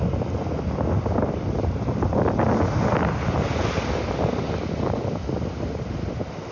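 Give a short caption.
Baltic Sea surf breaking and washing up a sandy beach.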